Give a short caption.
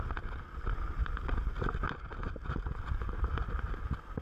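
Salsa Bucksaw fatbike rolling fast down a bumpy dirt singletrack, with wind rumbling on the camera microphone. The bike rattles and knocks sharply again and again as it bounces over the rough trail.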